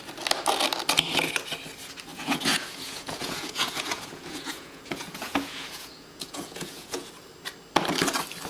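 Cardboard box being opened by hand: flaps and lid scraping and rustling in irregular bursts, with small knocks and a sharp click about eight seconds in.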